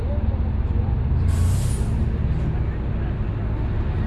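Heard from inside, a city bus engine idles with a steady low rumble, and about one and a half seconds in there is a short, sharp hiss of compressed air, like an air brake releasing.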